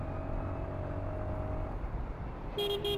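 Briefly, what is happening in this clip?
A Yamaha Mio i 125 scooter running steadily on the road, with a low engine drone and a faint rising whine.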